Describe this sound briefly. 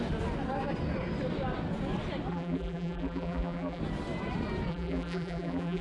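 Open-air street ambience of a crowd of pedestrians.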